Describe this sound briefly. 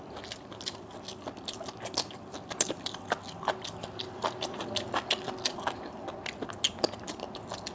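A person chewing crisp stir-fried velvet antler mushrooms with cured pork and chilies: faint, irregular crunches and small clicks of biting and chewing.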